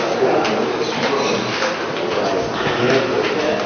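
Indistinct low murmur of several voices talking at once in a room, with no single clear speaker.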